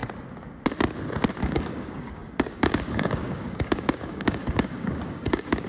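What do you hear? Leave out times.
Aerial firework shells bursting in quick, irregular succession.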